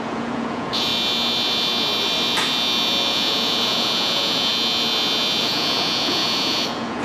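Shinkansen platform departure bell: a steady, high electric ringing that starts about a second in and cuts off about six seconds later, signalling that the train doors are about to close. A soft thump follows shortly after it stops.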